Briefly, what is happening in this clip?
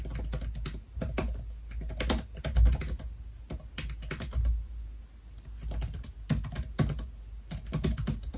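Typing on an HP laptop keyboard: irregular runs of quick keystrokes broken by short pauses.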